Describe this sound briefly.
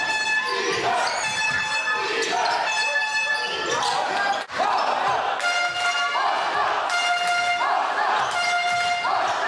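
Basketball game in an indoor arena: a ball bouncing on the court under a steady din of crowd and player voices.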